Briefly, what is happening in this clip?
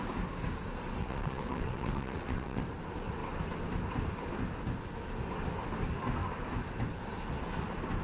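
Indian Railways passenger coaches rolling past close by: a steady rumble and rapid clatter of wheels on the rails.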